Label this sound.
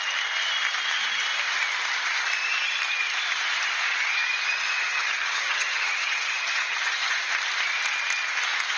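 applause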